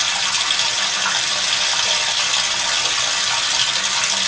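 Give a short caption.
Bathtub faucet running at a steady flow, the water pouring with an even, unchanging rush.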